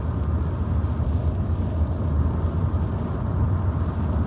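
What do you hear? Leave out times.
Steady road and engine noise of a car driving at speed, heard from inside the cabin, a low, even rumble.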